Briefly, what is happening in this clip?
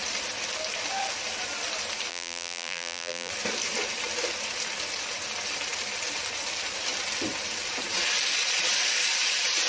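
Onions, tomatoes and curry leaves frying in oil in a metal kadai, with a steady sizzle.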